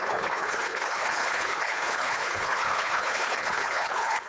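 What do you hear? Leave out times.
Theatre audience applauding.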